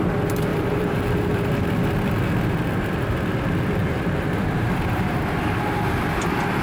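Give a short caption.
Steady rumble and hiss of a car driving, heard from inside the cabin, with a few faint ticks.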